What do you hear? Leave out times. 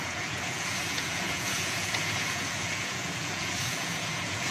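Chicken in sweet soy sauce simmering in a wok over a gas burner: a steady hiss and rumble.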